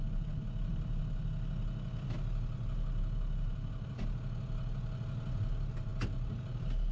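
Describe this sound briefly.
Roll-off truck's engine running steadily at low revs, heard from inside the cab as the truck is manoeuvred slowly into position.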